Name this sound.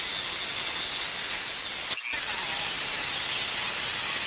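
rotary tool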